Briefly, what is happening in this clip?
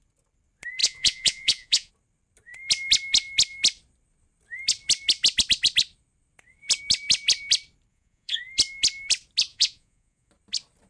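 Bar-winged prinia (ciblek) calling.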